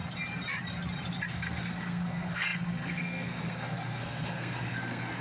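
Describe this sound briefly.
Passenger cars of a heritage excursion train rolling slowly past at a street grade crossing.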